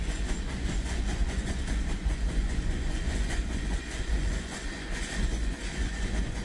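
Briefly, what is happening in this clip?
Empty grain train rolling past: a loud, steady rumble of freight-car wheels on the rails, with a fast run of clicks from wheels crossing rail joints.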